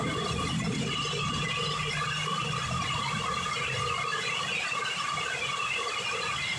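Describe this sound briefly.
Steady rain during a storm.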